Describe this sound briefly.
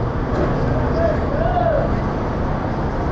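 A motor running with a steady low hum.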